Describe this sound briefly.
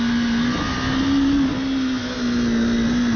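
Motorcycle engine running under load, its pitch climbing and dropping again several times as the throttle is opened and closed, over a steady rushing noise.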